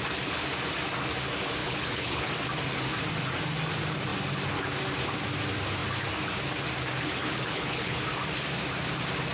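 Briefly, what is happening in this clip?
Chicken deep-frying in hot oil in a wok: a steady sizzle and bubbling.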